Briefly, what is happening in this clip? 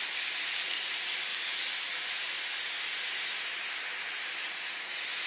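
Propane hand torch burning with a steady hiss, its flame heating a brass spent-rifle-casing lug for soldering.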